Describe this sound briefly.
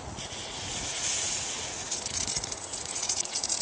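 A Rain Bird pop-up spray head running, water hissing steadily from the nozzle.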